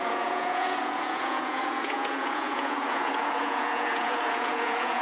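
Legends race cars' four-cylinder Yamaha motorcycle engines running hard as a small pack laps a short oval, several engine notes overlapping and drifting slightly in pitch.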